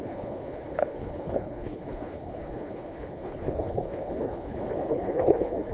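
Sea washing against the rocks with wind on the microphone, a steady rushing noise, with one sharp click about half a second in.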